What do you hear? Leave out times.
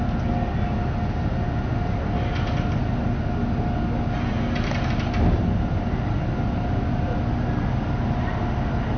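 Steady low mechanical hum with a couple of held tones from the docked Sado Kisen car ferry as its bow visor swings open.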